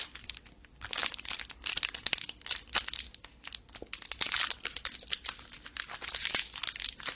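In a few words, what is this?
candy wrapper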